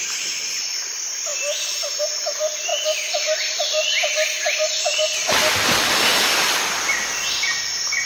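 Forest ambience of birds calling and insects chirping, with a rapid run of short chirps at about five a second for several seconds. About five and a half seconds in, a loud hiss starts suddenly and fades away over a couple of seconds.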